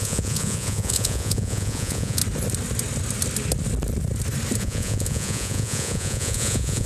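Riding noise picked up by a phone camera on a moving bicycle: a loud, steady low rumble of wind on the microphone mixed with passing car traffic, with a few sharp clicks and rattles from bumps in the road.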